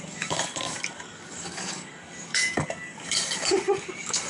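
Scattered clinks and knocks of spoons on plates and plastic cups being handled, irregular and sudden, bunching together a little past the middle.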